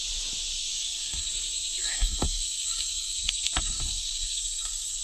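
Steady high-pitched chorus of insects, with scattered footsteps crunching through leaf litter and undergrowth.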